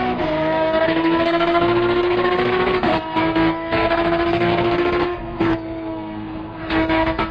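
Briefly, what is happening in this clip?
Race car engine heard from inside the cockpit, accelerating hard and loud. Its pitch climbs through the gears and drops sharply at each upshift.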